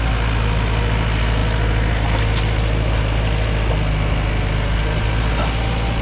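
A steady, unbroken low engine drone with a few faint ticks over it.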